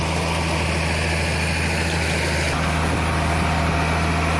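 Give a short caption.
Ford 8830 tractor's six-cylinder turbo diesel running steadily under load while pulling a working Claas round baler.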